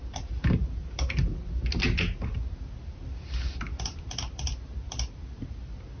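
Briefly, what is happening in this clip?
Typing on a Logitech full-size membrane keyboard.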